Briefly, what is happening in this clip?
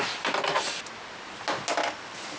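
Small screws clicking and clattering in several short bursts, handled from a plastic tub and dropping onto the plastic floor of a cabinet as they fall off a non-magnetic driver bit.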